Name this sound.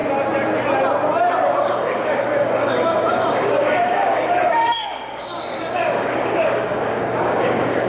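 crowd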